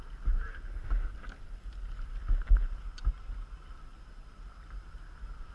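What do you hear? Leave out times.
Wind rumbling on the camera microphone aboard a small fishing boat, with a few sharp knocks.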